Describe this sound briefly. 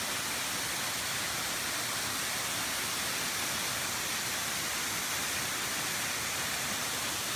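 Waterfall pouring into a pool, a steady, even rushing of falling water.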